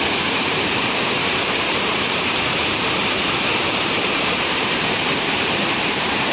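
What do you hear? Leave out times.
Mountain waterfall plunging down a narrow rock gorge.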